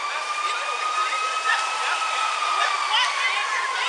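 Emergency-vehicle siren in one long slow wail, rising gently in pitch and then falling away, with faint voices underneath.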